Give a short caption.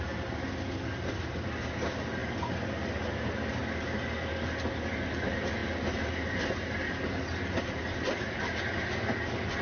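Amtrak passenger cars rolling slowly past on steel wheels, with a steady low rumble and many sharp clicks and clanks from the wheels and trucks over the rail joints.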